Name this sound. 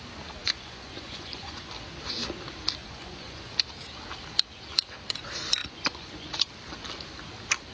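chewing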